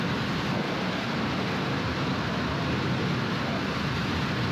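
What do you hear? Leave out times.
Cold-water pressure washer jet rinsing a touchless cleaner off a vehicle: a steady hiss and spatter of water on the bodywork and tyres.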